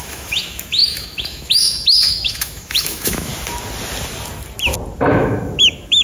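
Duckling peeping: a quick run of about seven high, short peeps, then two more a few seconds later. A brief, louder, lower-pitched sound comes just before the last two peeps.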